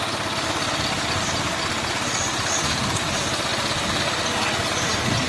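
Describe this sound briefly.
A motor-vehicle engine runs steadily under road and traffic noise.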